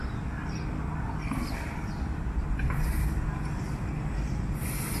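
Outdoor background noise with a steady low rumble of wind on the microphone, a few short hissy swishes and faint ticks.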